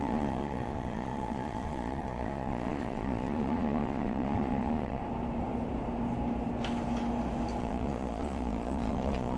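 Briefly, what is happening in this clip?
Steady running noise inside the cabin of an N700A Tokaido Shinkansen at speed: a continuous rumble with a steady low hum, and a couple of faint clicks.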